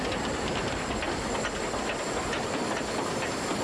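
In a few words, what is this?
steam locomotive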